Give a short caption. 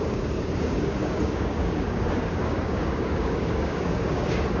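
R160 subway train running past along the platform.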